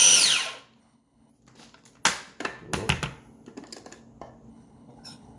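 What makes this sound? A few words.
food processor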